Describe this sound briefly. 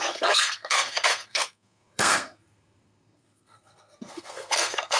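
Latex balloons being squeezed and twisted by hand.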